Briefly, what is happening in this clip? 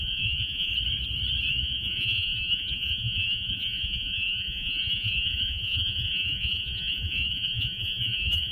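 A chorus of many small frogs calling together from the marsh, a dense high-pitched trilling that holds steady throughout.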